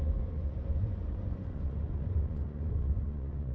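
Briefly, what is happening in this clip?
A car's engine and tyres rumbling low and steady, heard from inside the cabin while driving, with a few sharp knocks from bumps in the road.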